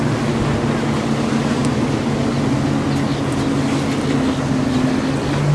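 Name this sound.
motorboat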